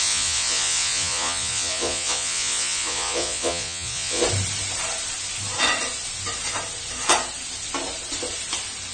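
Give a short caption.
Chopped tomato sizzling as it fries in oil with onion and garlic, stirred with a metal spoon that clicks and scrapes against the pan.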